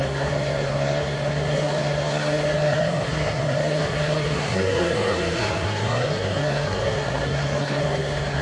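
Snowmobile engine running steadily while riding along a trail, its pitch rising and falling briefly about four to five seconds in.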